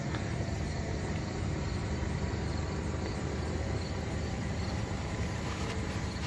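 Steady low drone of a distant paraplane (powered parachute) engine flying overhead.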